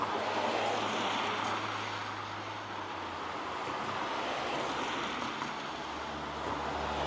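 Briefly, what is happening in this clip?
Street traffic: cars passing one after another on a wet road.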